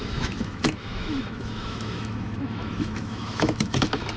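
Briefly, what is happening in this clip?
Sharp knocks and clicks from a freshly caught gafftopsail catfish being unhooked and handled on a fiberglass boat deck.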